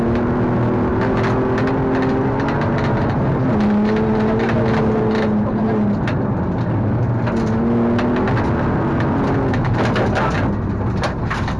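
Rally car engine heard from inside the cabin, held at high revs on a gravel stage, its pitch stepping with gear changes and a brief lift about eleven and a half seconds in before it picks up again. Gravel and stones clatter against the car's underside throughout.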